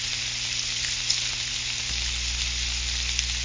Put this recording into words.
If this doesn't make you hungry I don't know what will.